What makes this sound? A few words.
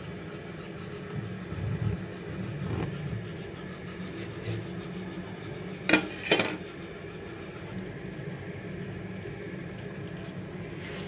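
gas stove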